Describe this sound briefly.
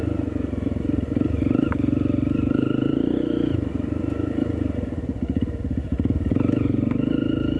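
Honda CRF trail bike's freshly built 301 cc engine running while being run in, ridden at low speed up a forest dirt trail. The engine note rises and eases with the throttle over the rough ground.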